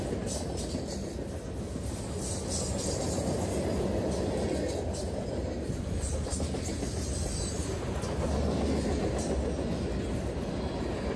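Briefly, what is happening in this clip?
Freight cars rolling past.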